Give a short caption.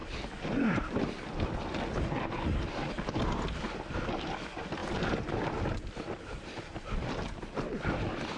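Mountain bike descending a rough dirt and stone trail: tyres rolling and scrabbling over the ground, with constant knocks and rattles from the frame, chain and suspension over bumps. Wind buffets the camera microphone throughout.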